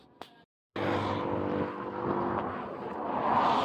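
Roadside traffic noise: a vehicle engine running steadily under the rush of passing traffic, swelling loudest near the end as a vehicle goes by. It begins after a brief break about half a second in.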